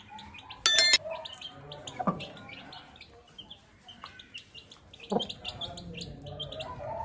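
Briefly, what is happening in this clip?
Aseel chicks peeping rapidly and almost without pause, with the hen's occasional lower clucking calls.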